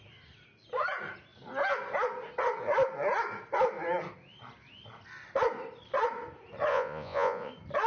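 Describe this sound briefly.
A dog barking angrily in fast runs of several barks, with brief pauses between the runs.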